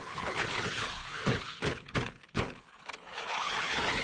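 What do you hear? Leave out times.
Traxxas Slash 4x4 electric RC short-course truck driving hard over rough dirt and gravel, tyres scrabbling and throwing dirt.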